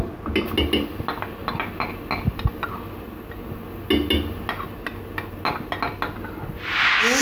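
Wooden spoon knocking and scraping against a steel pot in a series of light, irregular clicks while onions and ginger-garlic paste are stirred in oil. Near the end a loud frying sizzle starts.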